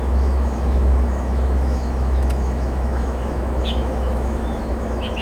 景美村, Sioulin Township - Traveling by train
Traveling by train, Birdsong sound, The weather is very hot, Small village, Traffic Sound
Zoom H2n MS+XY